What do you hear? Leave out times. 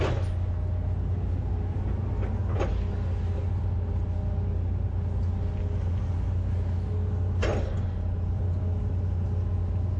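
Hitachi Zaxis 210 excavator's diesel engine running steadily under load, heard from inside the cab, with a hydraulic whine and scattered clanks and knocks as the arm and bucket work the ditch.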